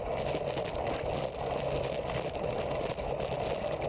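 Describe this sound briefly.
Monowheel travelling at speed along a dirt road.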